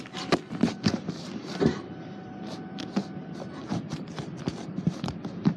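A loud knock, then a run of sharp, irregular clicks and knocks from an open drink vending machine's door and delivery mechanism being handled.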